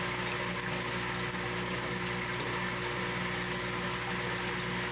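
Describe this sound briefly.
Saltwater aquarium circulation pump running with a steady hum under a constant rush of moving water, with faint scattered ticks.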